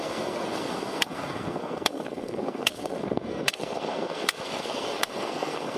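Beach pebbles struck together by hand, trying to split one: six sharp stone-on-stone clacks about a second apart. They sit over a steady rush of wind on the microphone and surf.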